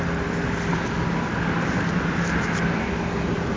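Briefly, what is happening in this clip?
Wind blowing across the camcorder microphone: a steady rumble with a faint low hum running under it.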